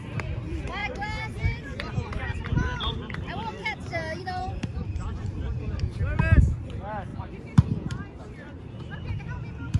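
Several voices talking and calling out across an outdoor volleyball court, with one sharp smack of a volleyball being hit about seven seconds in.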